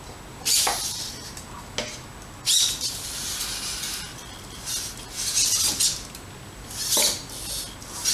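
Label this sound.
servo motor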